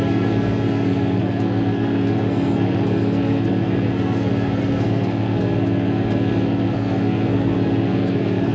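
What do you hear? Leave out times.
Caterpillar motor grader's diesel engine running steadily as the grader works along, heard from inside the cab, with faint steady higher tones above the deep engine note.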